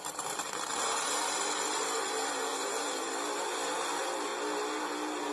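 Recorded drag-racing funny car engine sound played by a toy model of the 'Snake' Plymouth Barracuda, doing a burnout: rapid engine firing at first, then about a second and a half in a loud, steady high-revving note that holds.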